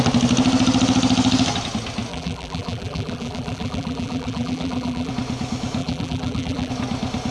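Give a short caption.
Norton Commando 850 air-cooled parallel-twin engine idling with a steady beat.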